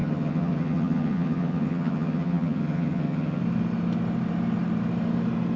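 Tractor engine running steadily at raised throttle, driving a batwing rotary mower with its blades spinning, heard from inside the cab as an even, unchanging drone.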